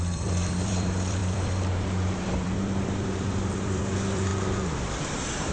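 Boat's outboard motor running at a steady low speed, then falling away about four and a half seconds in, over wind and water noise on the microphone.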